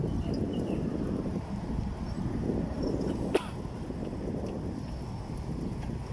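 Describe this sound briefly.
Bicycle being ridden over a paving-block path: a steady low rumble of tyres and wind on the microphone.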